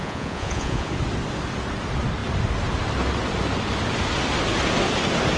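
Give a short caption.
Sea waves washing against the shore, with wind on the microphone.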